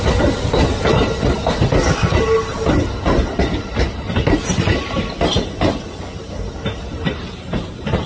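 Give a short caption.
Train wheels clattering over rail joints.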